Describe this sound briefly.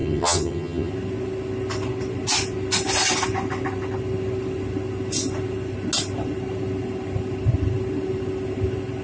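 Metal spatula stir-frying rice vermicelli in a stainless steel wok.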